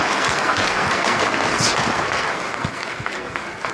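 Audience applauding, dying away over the last couple of seconds, with a brief high whistle about two seconds in.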